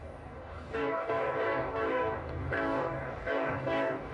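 Norfolk Southern diesel locomotive's air horn sounding several notes at once in a series of blasts, long and short, starting about a second in, over the low rumble of the approaching train.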